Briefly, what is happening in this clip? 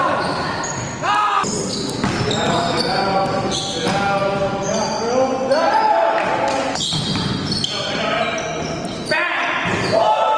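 Basketball game in a gym: a ball bouncing on the hardwood floor amid players' indistinct calls and shouts, echoing in the large hall.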